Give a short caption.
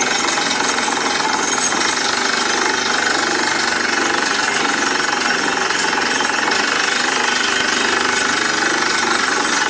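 Truck-mounted borewell drilling rig drilling into the ground: a loud, steady mechanical din of the rig's engine and the drill working, without a break.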